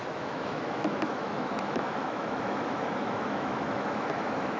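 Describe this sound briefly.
Steady rushing air from a ventilated stainless-steel lab hood's blower, with scattered clicks and knocks from handling the camera.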